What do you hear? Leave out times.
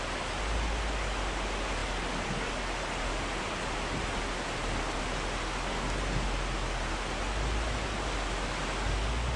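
Steady rushing of a fast-flowing river, with irregular low rumbles underneath.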